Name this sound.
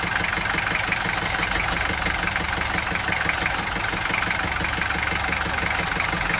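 boat engine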